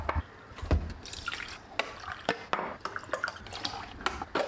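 Water poured from a ceramic mug into a drip coffee maker's water reservoir, amid clinks and knocks of the mugs being handled.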